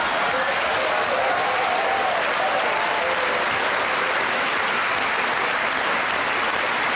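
A theatre audience applauding, steady clapping that holds at an even level throughout.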